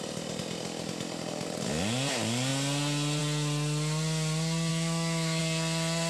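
Two-stroke chainsaw running loud and rough at low speed, then revved about one and a half seconds in: the pitch sweeps up, dips once and climbs again. It then holds steady at high speed.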